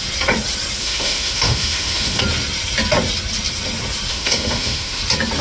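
Squid rings sizzling as they fry in butter and browned garlic in a wok, stirred with a wooden spatula that knocks against the pan several times.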